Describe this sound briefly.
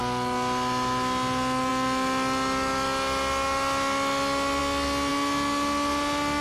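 Kawasaki Z900's inline-four engine running through an SC Project 4-2-1 full titanium exhaust system.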